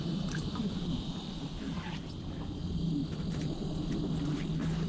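A steady high whine over a steady low hum, with a few faint light ticks.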